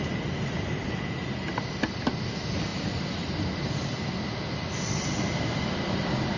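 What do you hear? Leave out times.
CRH2A high-speed electric multiple unit pulling out and accelerating.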